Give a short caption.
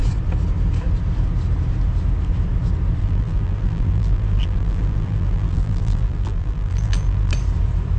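Small clicks and knocks of a hand screwing the fuel filter housing cap back on, over a steady low rumble.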